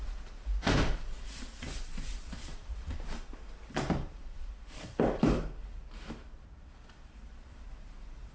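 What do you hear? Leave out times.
Hand-made soba dough being handled: scattered soft knocks and clicks of hands and dough against a wooden kneading board, with a few sharp thuds.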